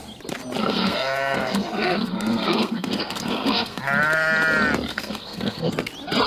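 Farm animal calls from a pig and a sheep: two long drawn-out calls about one and a half and four and a half seconds in, each rising and falling in pitch, with shorter noises in between.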